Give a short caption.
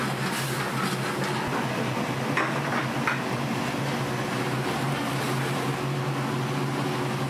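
Food sizzling as it cooks.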